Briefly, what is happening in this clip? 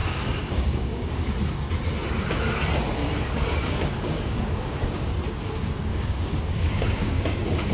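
Loaded CSX covered hopper cars of a grain train rolling past at close range: a steady rumble of steel wheels on rail, with scattered clacks and knocks as the wheels cross rail joints.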